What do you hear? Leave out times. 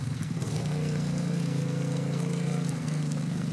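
Small homemade electric water pump running with a steady motor hum, water pouring and trickling.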